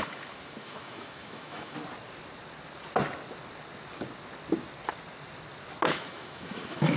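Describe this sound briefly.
Split mixed-hardwood firewood clacking as pieces are handled and set onto a woodpile.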